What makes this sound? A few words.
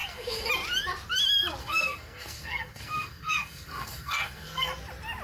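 puppy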